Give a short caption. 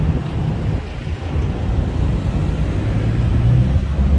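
Road traffic going by.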